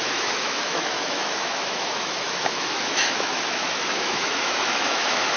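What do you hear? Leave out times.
Mountain stream rushing and cascading over boulders, a steady even rush of water.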